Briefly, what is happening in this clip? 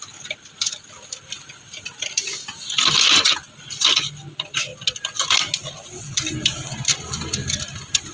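Irregular clicks, scrapes and knocks of a screwdriver and hands working on the screws and speaker of an old cassette radio's plastic case.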